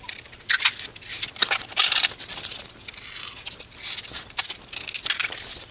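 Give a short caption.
Hobby knife scoring and cutting through foam core board: irregular scratchy strokes of the blade with many sharp clicks and crackles.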